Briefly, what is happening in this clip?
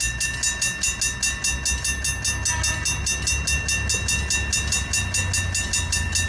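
Japanese level-crossing alarm bell ringing in a fast, even, repeating rhythm over the low rumble of an approaching diesel train.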